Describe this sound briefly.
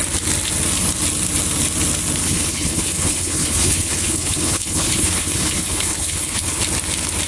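Stone grain mill running steadily, grinding feed grain into meal for cattle.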